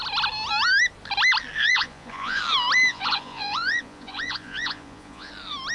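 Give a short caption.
Whistled animal calls.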